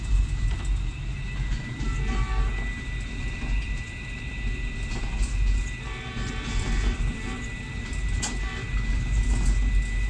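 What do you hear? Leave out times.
Diesel trains running side by side with a steady low rumble.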